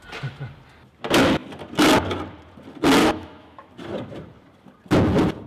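Four loud, short clunks and scrapes from working on the underside of a car on a lift, with lighter clatter between them.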